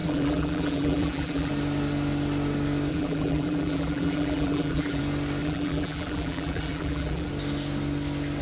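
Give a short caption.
Belt-driven double-chamber hammer mill pulverizer running steadily while dried turmeric is fed into its hopper and ground: a constant low machine hum with a dense grinding noise over it.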